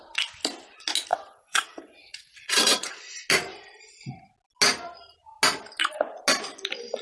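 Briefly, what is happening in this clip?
Close-miked eating sounds.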